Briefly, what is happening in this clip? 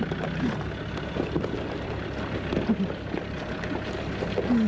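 Land Rover Discovery 2's Td5 five-cylinder turbo-diesel running at low revs as the vehicle crawls down a rocky track, with stones crunching and knocking under the tyres.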